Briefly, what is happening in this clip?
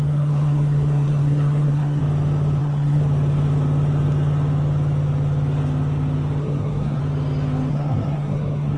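Steady low drone of a fire engine's pump engine running under load while a hose line flows.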